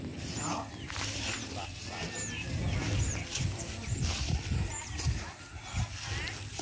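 Small birds chirping: short high calls repeated about once or twice a second, over low voices and a few dull thumps.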